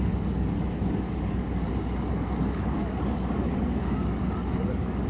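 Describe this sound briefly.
Twin Allison V-1710 V12 engines of P-38 Lightnings taxiing close by at low power.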